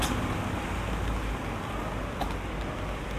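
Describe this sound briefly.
A motor vehicle driving past on a rain-wet street.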